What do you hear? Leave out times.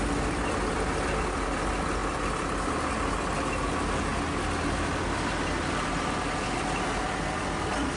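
Classic car engine idling steadily, a low even rumble, under a constant rush of surf and wind.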